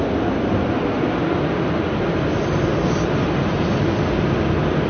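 Automatic tunnel car wash heard from inside the car: water spraying onto the windshield and body over a steady rumble of the wash equipment. The spray turns hissier for a couple of seconds in the middle.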